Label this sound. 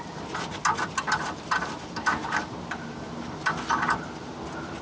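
ratchet wrench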